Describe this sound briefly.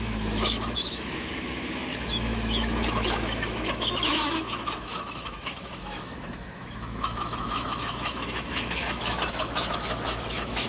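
Bulldozer working: its diesel engine runs with the revs rising and falling under changing load, over squealing and a steady clatter of clanks from the steel tracks.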